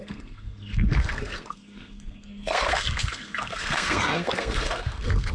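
A hooked white bass splashing at the water's surface as it is reeled in toward the boat, with a single thump about half a second in.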